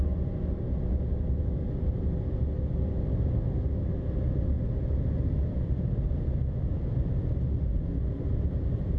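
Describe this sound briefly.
Inside the cabin of a DMS-remapped BMW E60 M5 at around 160 mph.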